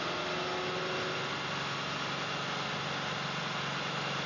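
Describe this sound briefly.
2018 Camaro SS's 6.2-litre LT1 V8, with long-tube headers, X-pipe and stock NPP exhaust on E85, running on a chassis dyno: a steady drone at part throttle for most of the time, with a faint whine climbing slowly.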